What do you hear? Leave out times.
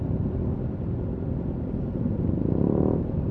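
Motorcycle engines idling in a steady low rumble.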